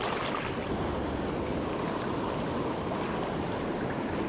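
Steady rushing of shallow river current flowing around the wading angler's legs, mixed with wind on the microphone. A few faint clicks sound in the first half second.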